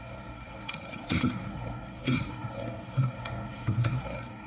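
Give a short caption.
Spatula knocking and scraping against a small frying pan and a bowl while scrambled eggs are transferred: a handful of short, sharp clicks and knocks.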